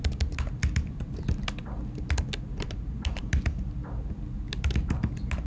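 Typing on a computer keyboard: rapid, irregular keystrokes clicking throughout.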